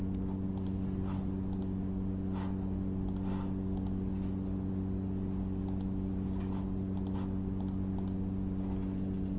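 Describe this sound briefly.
Computer keyboard typing and mouse clicks: scattered keystrokes.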